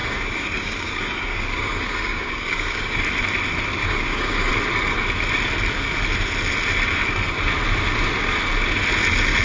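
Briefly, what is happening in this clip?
Freebord wheels rolling downhill on asphalt, a steady rushing rumble with wind on the microphone.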